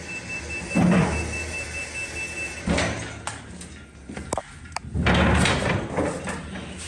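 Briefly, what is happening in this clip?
Rattling, rolling and knocking of a manual pallet jack and freight in a box truck's cargo area during unloading, with several sharp bangs.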